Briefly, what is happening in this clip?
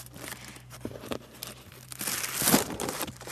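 Tissue paper crinkling and a cardboard presentation box rustling as it is opened and unwrapped by hand, in irregular bursts with a few sharp clicks.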